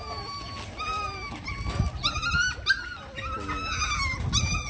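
Nursing puppies whimpering and squeaking, a string of high, wavering cries that overlap one another.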